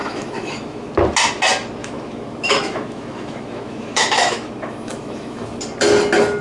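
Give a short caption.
Dishes and cutlery clinking at irregular intervals, a dozen or so sharp separate clinks.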